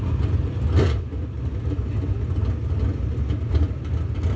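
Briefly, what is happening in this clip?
Dirt late model race cars' V8 engines running as the cars circle the track, a steady low rumble.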